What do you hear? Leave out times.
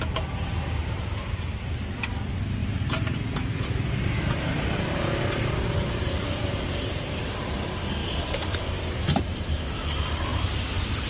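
Street traffic running steadily past, a constant low rumble of cars and motorbikes.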